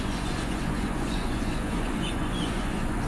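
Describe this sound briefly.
Steady outdoor background noise with a low hum.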